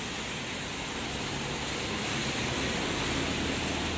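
Street traffic on a wet road: steady tyre hiss, with a truck's engine drone growing louder near the end as it passes close by.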